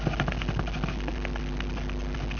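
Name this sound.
budgie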